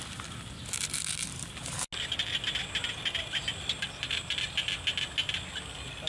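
Rice-field ambience: after a brief rustle about a second in, a fast, dense clicking chorus of frogs and insects sets in about two seconds in and runs on over a low steady rumble.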